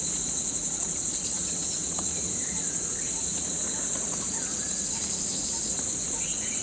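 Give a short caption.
Steady, high-pitched chorus of insects chirring, with a few faint short bird calls and two brief sharp clicks.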